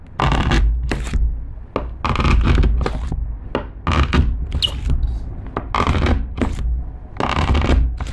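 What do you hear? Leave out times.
A kitchen knife cutting again and again through a thick ball of clear slime colored with eyeshadow, pressed down onto a wooden cutting board. A run of short cutting strokes, often in quick pairs or threes, each with a low knock of the blade meeting the board.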